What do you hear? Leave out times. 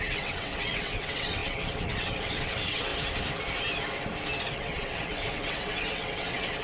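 A large flock of gulls calling continuously, many short, high, overlapping calls. A steady low hum runs underneath.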